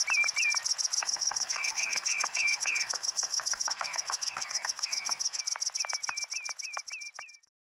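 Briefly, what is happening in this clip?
Meadow soundscape: a steady high-pitched insect chorus, with a bird's short chirps repeated in quick runs of three to five and many sharp ticks.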